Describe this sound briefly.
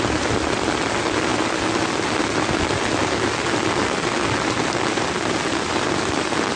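Heavy rain falling steadily onto flooded rice paddies and the plants around them, an even, unbroken wash of rain on water and leaves.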